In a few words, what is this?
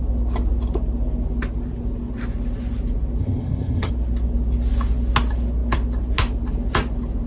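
axe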